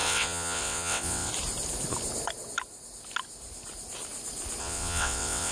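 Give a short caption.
Steady high-pitched insect chorus with footsteps through grass and several sharp clicks.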